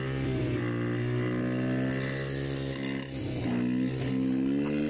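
Yamasaki Sky 72 cc motorcycle's small single-cylinder engine running while being ridden, its pitch rising and falling as the throttle is opened and eased, loudest about four and a half seconds in.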